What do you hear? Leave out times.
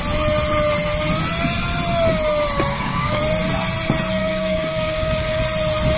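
Electric fishing reel motor winding line in under load from deep water, a steady whine that wavers a little in pitch, over a low rumble.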